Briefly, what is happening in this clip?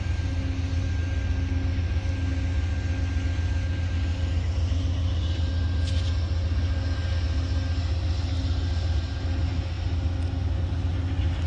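Amtrak GE P42DC diesel-electric locomotives running steadily while the train stands at the platform.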